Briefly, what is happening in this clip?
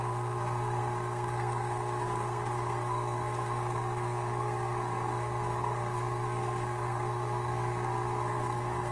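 Steady low electrical hum of running aquarium equipment, unchanging throughout, with a few fainter steady tones above it.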